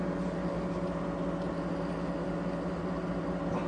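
Steady low hum of a running machine, made of a few constant tones over a faint hiss, with no change in level.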